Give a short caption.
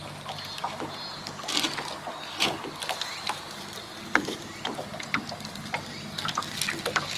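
Light water lapping and small irregular knocks and clicks against a moored rowboat's hull, quiet throughout.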